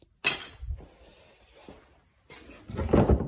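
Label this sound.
metal chain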